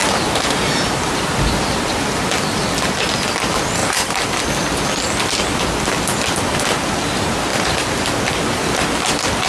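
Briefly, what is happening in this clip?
Rubik's 3x3 cube, lubricated with Vaseline, being turned quickly by hand.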